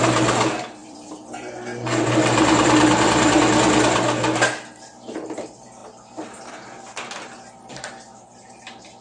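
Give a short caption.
Brother LS-1520 electric sewing machine stitching a seam through ironing-board fabric in two runs.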